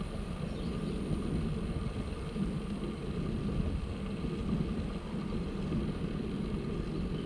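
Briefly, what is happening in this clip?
Steady low rumble of wind on the microphone and road noise from a moving bicycle.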